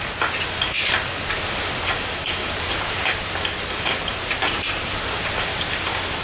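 A quiet stretch of an old film soundtrack played through a laptop speaker: a steady hiss with faint, irregular clicks and ticks, about one a second.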